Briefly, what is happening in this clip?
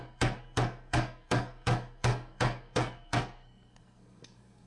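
Hammer tapping a punch to drive the bolt catch roll pin into an AR-15 lower receiver.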